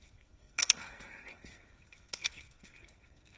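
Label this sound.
fence wire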